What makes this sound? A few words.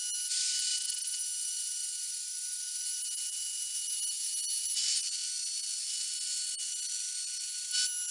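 router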